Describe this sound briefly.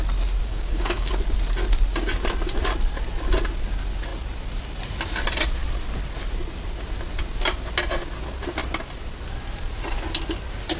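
Liver pieces sizzling in a wide metal pan over charcoal, a steady hiss with a few light clicks.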